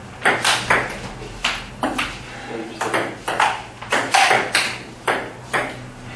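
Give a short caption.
Table tennis rally.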